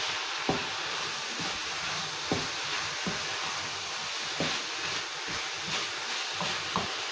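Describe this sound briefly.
Shredded shark meat and onion masala sizzling in a non-stick kadai while a wooden spatula stirs it, scraping and tapping against the pan.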